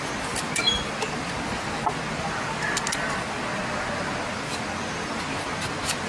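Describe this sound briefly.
A large knife working a raw carrot: a few sharp clicks and taps of the blade.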